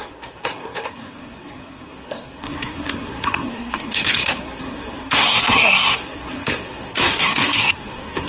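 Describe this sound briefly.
Workshop teardown sounds of a Kayo EA110 electric quad being stripped: irregular clicks and clatter of parts and plastics coming off, with short bursts of a power tool, broken by brief quiet gaps.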